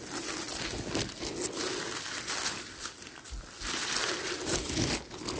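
Soft, irregular rustling and crinkling with scattered small crackles, from movement and handling among forest-floor vegetation while mushrooms are picked.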